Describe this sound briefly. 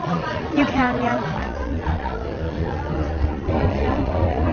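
People chatting in a room, several voices talking over one another.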